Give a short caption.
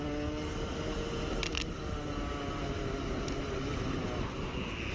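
Go-kart engine running hard, heard from on board the kart, its pitch dropping and climbing again and again as the driver lifts and gets back on the throttle through the corners.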